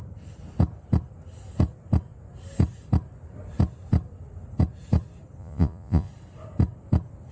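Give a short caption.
Heartbeat sound.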